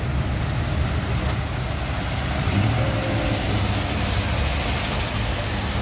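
Low, steady rumble of car engines from classic cars rolling slowly past at walking pace, growing slightly stronger about halfway through as a Batmobile replica passes close by.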